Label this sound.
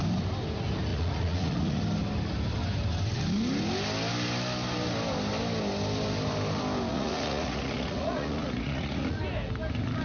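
truck engine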